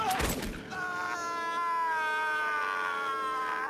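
Gunshots near the start, then a stuntman's long drawn-out yell as he falls from a roof. The yell holds roughly one pitch for about three seconds and rises at the end, when it is cut off by a crash.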